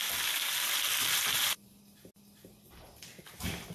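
Flanken-cut beef short ribs sizzling in a hot frying pan on raised heat for searing: a steady hiss that cuts off suddenly just under two seconds in. Then faint room sound with a low hum and one brief soft sound near the end.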